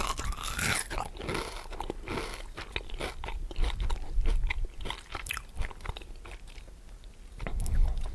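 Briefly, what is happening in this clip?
A person crunching and chewing potato chips close to the microphone.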